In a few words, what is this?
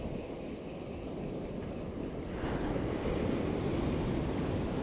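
wind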